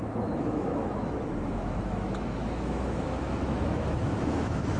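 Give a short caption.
Steady road noise from a moving car with wind rushing over the camcorder microphone.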